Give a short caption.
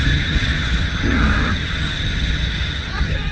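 Kawasaki KX250F four-stroke single-cylinder dirt bike engine being ridden, revving up and dropping back again and again as the throttle is worked and gears change, over steady wind noise on the camera.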